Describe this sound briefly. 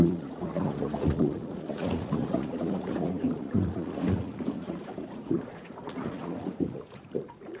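Water chopping and slapping against the hull of a small boat in a tide run, an irregular wash with many small knocks, with wind buffeting the microphone.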